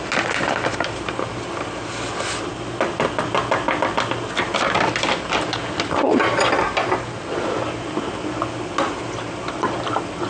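A spoon clinking and tapping against a small cup in quick runs of light clicks, stirring taco seasoning into water to make a sauce.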